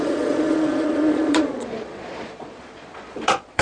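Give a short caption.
Treadmill DC motor on a homemade lathe, run through a DC speed controller, running with a steady multi-tone electrical hum.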